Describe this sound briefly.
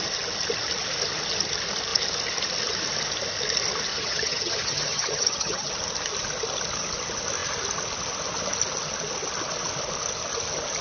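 Small creek running over rocks and a low ice-crusted ledge.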